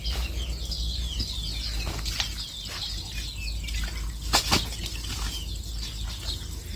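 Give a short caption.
Small birds chirping over a steady low hum and water trickling in an irrigation ditch, with a few short sharp snaps and clicks as wet laundry is handled and hung.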